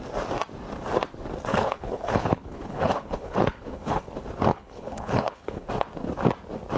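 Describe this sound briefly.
Biting and chewing clumps of powdery deep-freezer frost, close-miked.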